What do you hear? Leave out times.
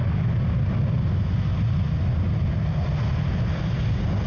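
Jet airliner on approach to land.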